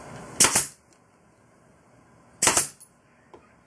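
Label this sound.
nail gun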